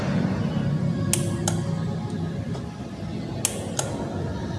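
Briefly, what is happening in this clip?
Hands twisting and splicing motorcycle wiring, a low handling rustle with two pairs of short sharp clicks.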